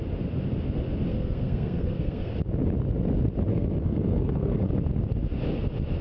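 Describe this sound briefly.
Steady low rumble of wind buffeting the microphone, the rush of airflow during a glide.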